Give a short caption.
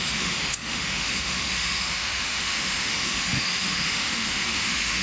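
Three-side jar label applicator running.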